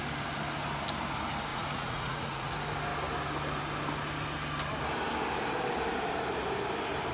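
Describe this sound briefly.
A road vehicle drives past.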